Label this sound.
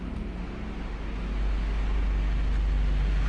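rumble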